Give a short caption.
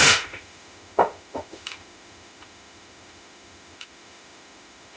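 Plastic clicks and clacks of a Nerf Rebelle Messenger toy pistol being reloaded and worked by hand. They come in short clusters, with four sharp, loud snaps standing out among the lighter clicks.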